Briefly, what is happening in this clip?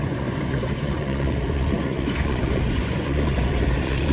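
Outboard engine of an approaching bass boat, a low steady drone growing louder as the boat closes in head-on.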